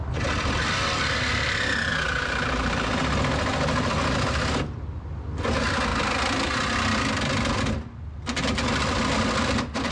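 Reciprocating saw cutting through the sheet steel of a car door. It runs in three cuts: a long one of about four and a half seconds, then two shorter ones with brief pauses between.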